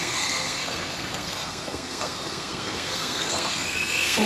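Radio-controlled model trucks running on the circuit: steady outdoor noise with a faint high motor whine that rises and grows louder near the end.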